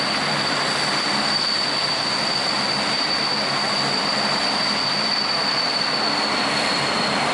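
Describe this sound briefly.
Four turbofan engines of a Boeing C-17 Globemaster III at high power as it passes low and climbs away: a steady loud rush with a high whine.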